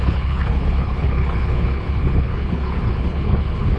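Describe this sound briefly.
Small motorcycle running steadily while riding along a bumpy dirt road, its engine and wind on the microphone making a continuous low rumble.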